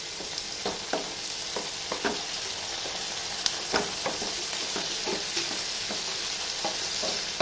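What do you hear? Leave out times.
Onions, tomatoes and green chilli sizzling in hot oil in a frying pan while a wooden spatula stirs them: a steady frying hiss with many irregular knocks and scrapes of the spatula against the pan.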